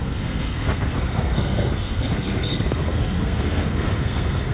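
Motor scooter engine running at a steady road speed, with wind rushing over the microphone.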